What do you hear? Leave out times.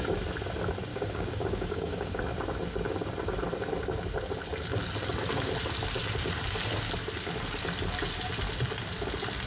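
Floured fish pieces sizzling as they deep-fry in hot oil in a saucepan.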